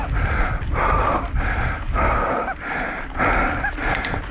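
A cyclist breathing hard in quick, even gasps from the effort of pedalling uphill, over a steady low rumble.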